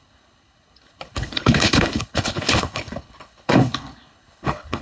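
Metal Match Attax mega tin being handled and its lid opened: after a moment of quiet, a run of knocks and scrapes, then a few more knocks.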